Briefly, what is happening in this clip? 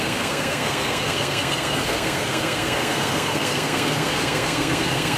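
Servo-driven wood rotary cutting machines (veneer peeling lathes) running as logs are peeled into veneer.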